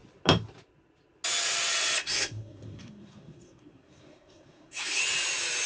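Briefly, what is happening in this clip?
Power drill driving screws to fasten a faceplate to a log: two short runs.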